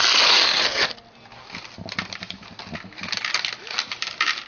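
A sealed LEGO minifigure packet torn open in one loud rip lasting about a second, then crinkling of the packet and small plastic parts clicking as they are shaken out into a plastic tray.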